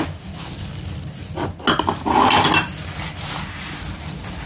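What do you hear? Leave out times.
A few scattered clinks and knocks of dishes being handled over a steady low hum.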